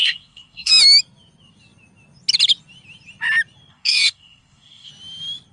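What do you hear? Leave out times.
Male Oriental magpie-robin singing loudly.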